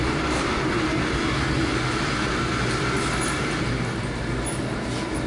Bruxelles, Belgique - Train to Haren
Voices, ambience in the wagon.